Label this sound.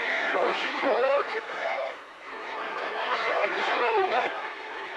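CB radio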